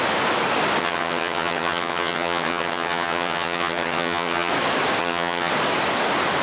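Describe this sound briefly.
Heavy rain falling steadily, with scattered sharp drop ticks over the even hiss.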